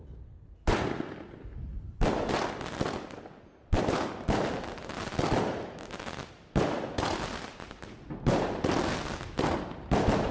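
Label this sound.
firework cake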